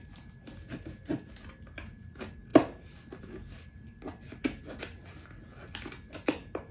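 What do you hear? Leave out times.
Scissors cutting the seal over the mouth of a plastic protein tub: a string of irregular small snips and crinkles.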